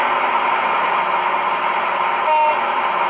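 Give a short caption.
Model railway DCC sound decoder playing a Class 68 diesel locomotive's engine idling steadily through a small EM1 speaker paired with a bass-enhanced speaker.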